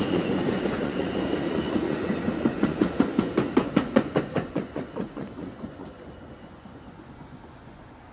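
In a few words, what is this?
train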